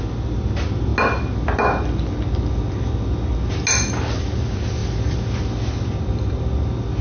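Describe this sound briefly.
Metal spoon and knife clinking against ceramic dishes: a few scattered clinks.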